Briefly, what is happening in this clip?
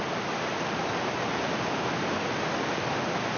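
Rushing mountain stream.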